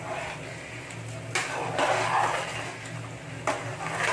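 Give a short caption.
A slotted steel spatula stirring rice through watery biryani masala in a large metal pot: wet sloshing and scraping, with half a dozen sharp metal knocks of the spatula against the pot. A low steady hum runs underneath.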